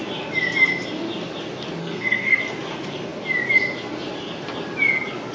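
A bird calling over and over: a short two-note chirp repeated about every second and a half.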